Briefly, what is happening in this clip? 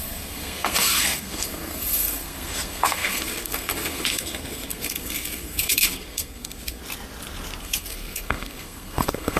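Irregular light clicks, taps and rustles of handling and movement, with no saw motor running.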